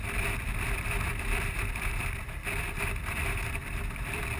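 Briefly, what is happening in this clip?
Wind rush and the running of a BMW R1200 motorcycle's boxer-twin engine at road speed.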